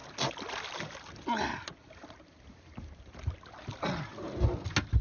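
Water splashing and dripping as a flathead catfish is hauled by hand out of the river over the side of a boat, with a few dull thumps and knocks against the boat near the end as the fish comes aboard.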